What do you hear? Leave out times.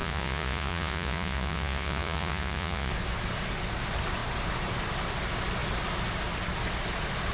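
Steady rush of fast, turbulent river water below a dam spillway, with a low rumble of wind on the microphone.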